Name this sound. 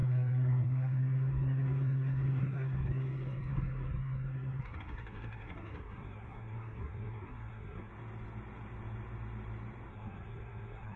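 armored vehicle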